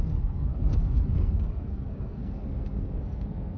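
Steady low rumble of road and wind noise from a moving car, heard from inside the car.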